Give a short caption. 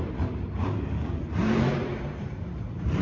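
Monster truck's supercharged V8 engine revved again and again.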